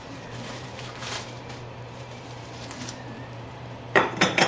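A steady low hum under faint handling noise, then, about four seconds in, a quick cluster of loud clacks and knocks as the Ender 3's aluminium frame extrusions are picked up and set down on the wooden workbench.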